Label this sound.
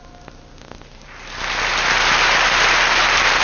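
applause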